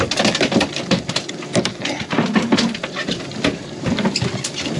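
A freshly landed mahi-mahi (dolphinfish) thrashing on the boat deck: a fast, irregular run of wet slaps and knocks as it flops about and spatters blood.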